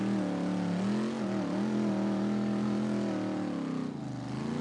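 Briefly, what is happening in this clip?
Rock bouncer buggy's engine revving hard, held near high revs with the pitch swinging up and down and dipping briefly a few times as it claws up a steep rock face.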